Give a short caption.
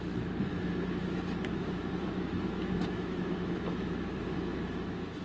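Window air conditioner running with a steady low hum, with a few light knocks and clicks as someone climbs out through the back of the camper shell.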